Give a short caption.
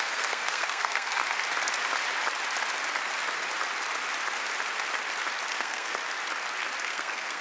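Audience applauding: a steady, dense clapping that swells up just as a thank-you speech ends and holds evenly throughout.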